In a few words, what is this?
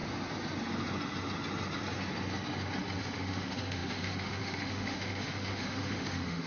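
combine harvester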